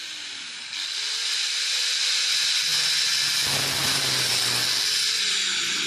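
Angle grinder running steadily, its spinning disc grinding down the protruding brass thread insert on an aluminium cylinder head.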